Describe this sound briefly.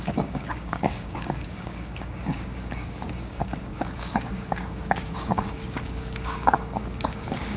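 A small dog licking a man's face and head right at the microphone.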